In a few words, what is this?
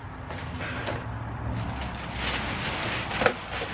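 plastic bag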